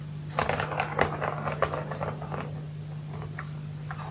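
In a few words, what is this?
cat toy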